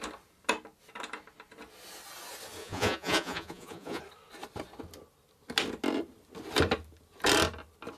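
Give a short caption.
Screwdriver turning out the old screws of an antique drawer lock, with irregular grinding scrapes on the screw heads and sharp metal clicks. The lock's metal plate scrapes and knocks against the drawer's wood as it is worked loose.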